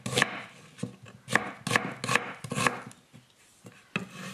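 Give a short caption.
Chef's knife chopping onion and green onion on a wooden cutting board: quick, even knocks of the blade on the board.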